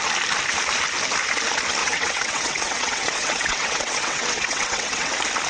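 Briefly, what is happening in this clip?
Ducks quacking in quick runs of calls.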